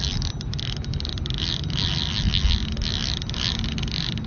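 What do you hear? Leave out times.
Spinning reel clicking while a hooked channel catfish pulls against it: a few scattered clicks.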